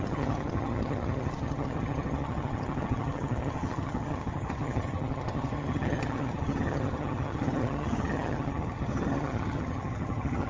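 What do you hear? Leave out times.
Motorcycle engine running under way, heard from on the bike.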